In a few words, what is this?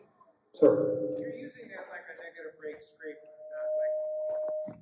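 wood lathe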